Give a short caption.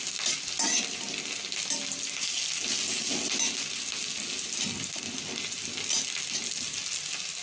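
Sliced onions and green chillies sizzling in hot oil in an aluminium kadai, with a metal spatula repeatedly scraping and clicking against the pan as they are stirred.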